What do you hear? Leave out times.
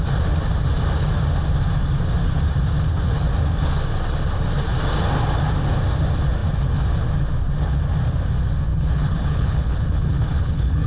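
Steady low wind rumble on the camera microphone, muffled because the camera is soaked with rain.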